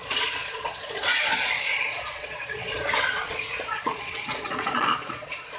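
Chicken and masala sizzling in oil in a pan as a wooden spatula stirs it, with a louder burst of hissing about a second in and a few sharp scrapes and knocks of the spatula against the pan in the second half. The spices are being fried until the oil separates.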